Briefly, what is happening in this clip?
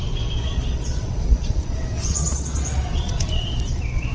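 Outdoor ambience: scattered short bird calls over a steady low rumble, with a few sharp ticks.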